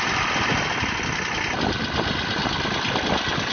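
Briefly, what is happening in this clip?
VST Shakti MT 180D compact tractor's diesel engine running steadily at low speed while its rear hydraulic fork lifts a heap of straw.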